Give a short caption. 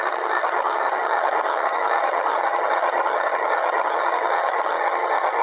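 Model N&W 1218 2-6-6-4 steam locomotive running slowly along layout track: a steady rushing noise with no clear beat.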